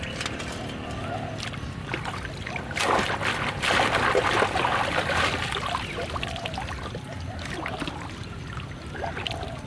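Shallow paddy water splashing and sloshing as woven bamboo traps are lifted out and water drains from them, loudest for a couple of seconds from about three seconds in.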